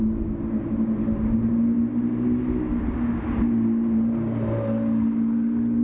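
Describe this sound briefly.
Supercar engine and exhaust running at steady revs.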